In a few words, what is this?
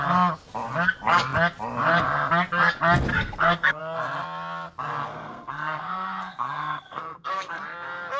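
duck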